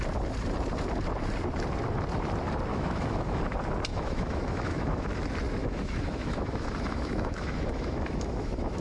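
Enduro motorcycle riding along a trail, its engine noise mixed with steady wind buffeting on the microphone.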